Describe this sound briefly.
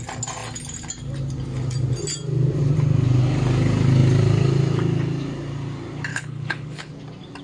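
Light metallic clinks and knocks as a motorcycle's metal license plate and its screws are handled and fitted.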